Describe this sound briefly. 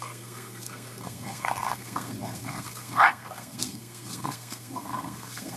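Two boxer dogs vocalising as they play-fight, with a few short, loud barks.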